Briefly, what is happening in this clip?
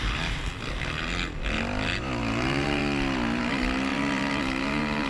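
Dirt bike engine running hard, its pitch rising and falling again and again as the throttle opens and closes, heard from on the bike itself.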